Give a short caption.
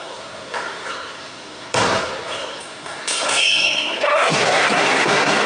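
Table tennis ball clicks sharply off bat and table a few times in a large hall.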